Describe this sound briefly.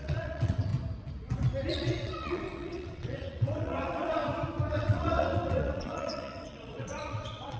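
Basketball bouncing on a sports-hall floor during play, echoing in the large hall, with players' voices calling out throughout.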